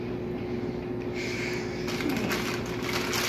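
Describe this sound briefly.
A hot-sauce cracker being chewed.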